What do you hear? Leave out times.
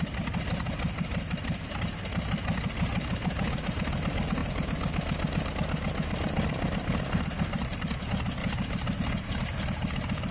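Polikarpov Po-2 biplane's five-cylinder M-11 radial engine and propeller running close by with a fast, even firing beat.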